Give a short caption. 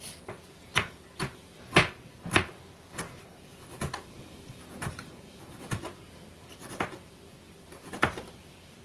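Kitchen knife slicing and dicing a tomato, the blade knocking on a plastic cutting board.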